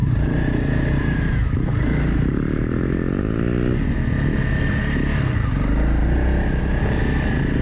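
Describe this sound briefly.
Motorcycle engine running while riding, its pitch rising and falling with the throttle.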